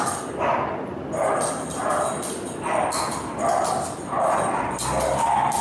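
A dog barking repeatedly in a steady rhythm, about once every two-thirds of a second, each bark much the same pitch; short high scratchy sounds fall between the barks.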